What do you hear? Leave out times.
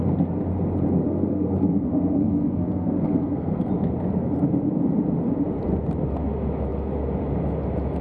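Tarumi Railway diesel railcar running along the line: a steady engine drone with wheel and rail noise.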